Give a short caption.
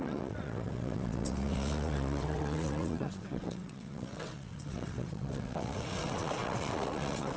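Ford Crown Victoria Police Interceptor's V8 engine revving hard, its pitch climbing and falling in several long sweeps as the car is driven fast in circles on dirt.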